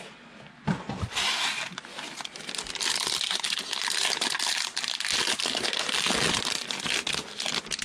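Plastic wrapper of a football trading card pack being torn open and crinkled by hand, a dense crackling that starts about half a second in.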